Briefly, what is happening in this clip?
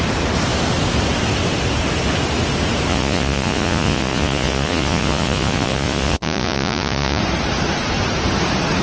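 Steady rush of water over rocks in a mountain stream and waterfall.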